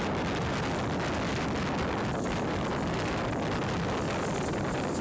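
Strong wind buffeting the microphone in gusts, over the steady rush of water streaming past a sailing yacht's hull in a rough sea.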